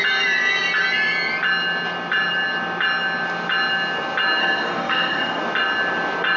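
NJ Transit MultiLevel railcar's door chime dinging over and over, about once every 0.7 seconds, typical of the warning before the doors close, over the steady hum of the standing train.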